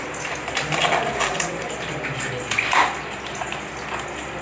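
Knife scraping the scales off small mujair tilapia on a wooden cutting board: a run of faint, irregular scrapes, with one sharp knock about three seconds in.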